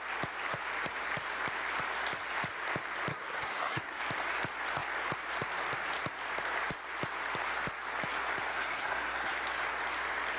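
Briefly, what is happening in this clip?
A large audience giving a sustained standing ovation.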